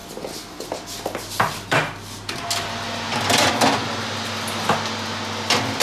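Oven door opened and metal cake tins set and slid onto the oven's wire rack: a string of knocks, clacks and scrapes, the loudest knock about one and a half seconds in and a cluster of clatters near four seconds.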